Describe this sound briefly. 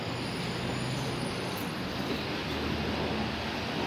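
Street traffic.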